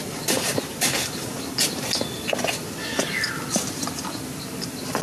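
Parrots pecking and gnawing at tree bark by their nest hole: irregular sharp clicks and scrapes. A soft descending bird call comes about three seconds in.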